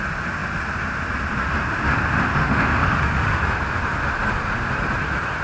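Steady, quiet outdoor background noise: a low rumble with a faint even hiss, and no distinct sound event.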